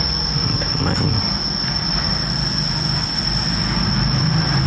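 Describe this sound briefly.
A steady high-pitched cricket-like trill with a low hum beneath it, and a few soft knocks scattered through it.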